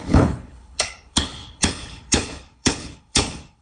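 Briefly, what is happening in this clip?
Small hammer striking a steel punch to drive a seized steel shaft out of an ATV A-arm bushing. Irregular knocks and scraping come first.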